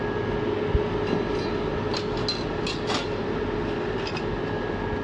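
Steady hum of a 3 kW handheld laser welding machine running idle, with a few short metallic clicks from the steel test plates being handled between about two and three seconds in.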